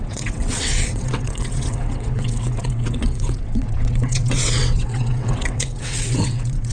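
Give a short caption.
Instant noodles being slurped and chewed.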